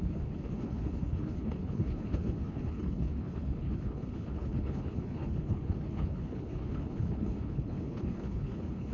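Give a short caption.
Steady low rumble of an idling car engine heard from inside the stationary car's cabin.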